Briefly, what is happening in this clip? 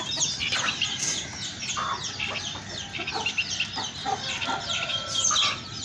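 Backyard chickens clucking and calling continuously.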